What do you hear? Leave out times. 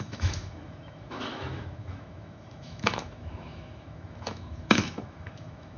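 Small clicks and taps of tools, parts and test leads being handled on a workbench.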